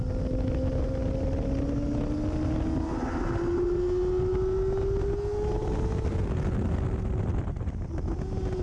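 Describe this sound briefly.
Yamaha R6 inline-four sportbike engine under hard acceleration on the track.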